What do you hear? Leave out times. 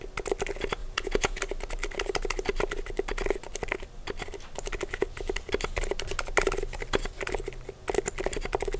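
Continuous fast typing on a YMDK YMD75v3 mechanical keyboard fitted with lubed Durock Dolphin silent linear switches and DSA dye-sub keycaps. It makes a dense, steady stream of keystrokes with only a few very brief pauses.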